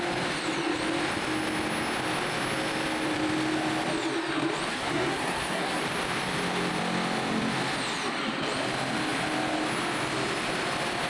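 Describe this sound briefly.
Corded INGCO jigsaw cutting through phenolic formwork plywood: a few knocks.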